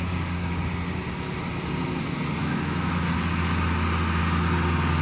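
A motor-vehicle engine running with a steady low hum over street noise, getting a little louder about halfway through.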